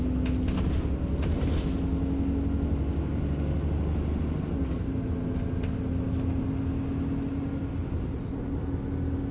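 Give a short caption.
Double-decker bus engine and drivetrain heard from the upper deck while under way: a steady low drone with a humming engine tone, scattered rattles and clicks from the bodywork.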